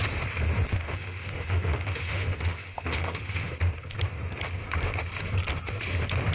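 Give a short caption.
Seawater rushing and splashing around a surfboard as it is paddled into a wave and ridden, heard from a GoPro on the board's nose. Wind and water buffet the microphone in a steady low rumble, with many sharp splashes.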